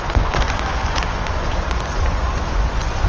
Piatkowo district, path to Marysienki alotments - umbrella at work
rain drops falling from leaves on my umbrella. all kinds of rain sounds. gentle swoosh, small drops, fat drops, trickles, water gurgling in a drain. damp air carries sounds somewhat differently.
województwo wielkopolskie, Polska, European Union